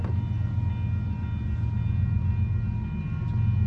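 Union Pacific ES44AC diesel-electric freight locomotive running with a steady low rumble, with faint steady high tones above it and a couple of sharp clicks at the very start.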